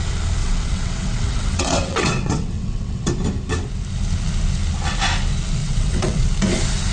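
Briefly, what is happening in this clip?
Fenugreek-leaf stir-fry sizzling in a pan.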